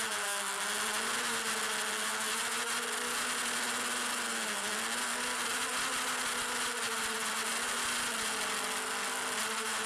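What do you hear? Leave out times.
Brushless motors and propellers of a ZMR racing quadcopter, picked up by its onboard camera: a loud, steady hum whose pitch wavers up and down constantly as the throttle changes in flight.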